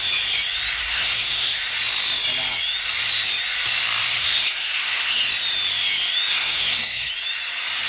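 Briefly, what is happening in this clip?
Cordless angle grinder with a rasp disc grinding into a stump's end grain. The motor's whine wavers up and down over a rough scraping as the disc bites into the wood.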